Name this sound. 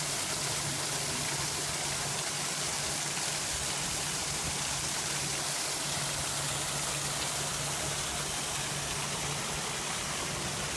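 waterfall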